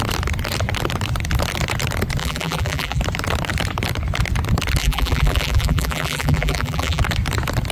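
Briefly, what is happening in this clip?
Heavy fishing reel clicking quickly and irregularly as a hooked fish is fought on a surf rod, over a steady low rumble of wind on the microphone.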